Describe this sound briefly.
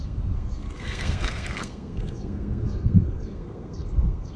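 Outdoor ambience with uneven low rumble from wind buffeting the microphone.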